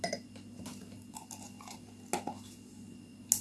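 Three faint clinks of a metal teaspoon against a cut-glass bowl, the last and loudest near the end as the spoon is set down in the bowl, over a low steady hum.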